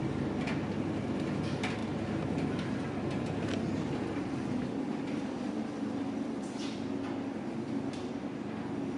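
Commercial front-loading washing machines running: a steady low mechanical hum of the turning drums, with irregular light clicks and knocks from the tumbling load.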